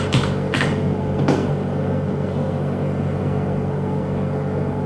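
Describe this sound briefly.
Computer keyboard keystrokes typing a Wi-Fi password, in two short spells of clicks separated by a pause. A steady low hum runs underneath.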